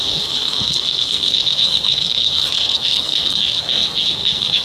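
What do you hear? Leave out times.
Evening chorus of insects calling: a steady high trill.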